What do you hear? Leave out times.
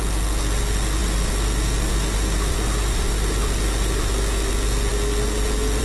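Steady low hum and hiss, with a faint vehicle engine note underneath whose pitch slowly rises and falls as it drives.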